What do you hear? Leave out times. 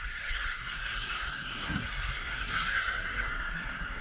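Race car passing close by on an asphalt oval.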